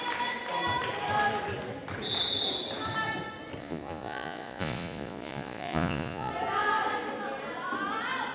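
Indoor volleyball rally in an echoing gym: sharp hits of the ball among short, gliding squeaks of sneakers on the hardwood court, with voices from players and spectators throughout.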